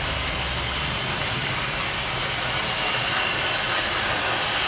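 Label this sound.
model train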